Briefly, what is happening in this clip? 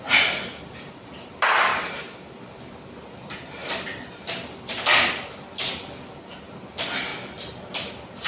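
Plate-loaded metal dumbbells clinking and knocking during a set of chest flyes.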